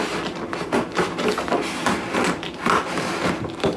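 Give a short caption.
Scissors cutting and sawing through packing tape on a cardboard box, with the tape crackling and the cardboard rustling in a busy run of irregular clicks. A few sharper snaps stand out.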